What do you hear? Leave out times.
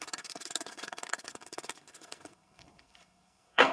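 A rod stirring two-part polyurethane in a thin plastic cup.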